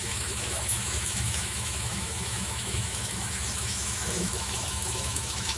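Prawns and green masala gently sizzling in a pan as a faint, steady hiss, with a low steady hum underneath.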